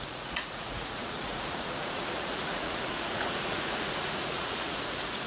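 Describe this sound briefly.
Steady rain falling during a hurricane's outer rain bands, an even hiss throughout.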